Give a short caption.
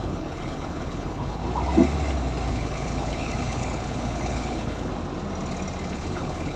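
Heavy diesel engines of a SANY SY205C excavator and a Kato 30-ton crane truck working under load to drag the mired crane out of the mud.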